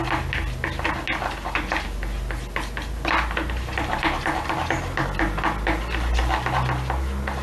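Wooden popsicle stick stirring a thick glue-and-toothpaste mixture with baking soda in a plastic bowl, scraping and tapping against the bowl in irregular clicks, a few a second.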